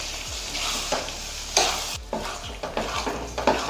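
Wooden spatula stirring and scraping a thick semolina halwa around a kadhai as sugar is mixed in, in repeated irregular strokes.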